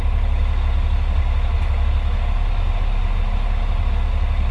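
Fire truck's diesel engine idling steadily, a deep even hum heard from inside the cab.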